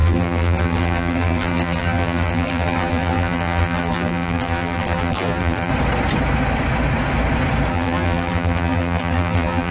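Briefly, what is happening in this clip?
Semi-truck tractor's diesel engine idling steadily, a continuous low drone. A scattering of short sharp clicks rises over it.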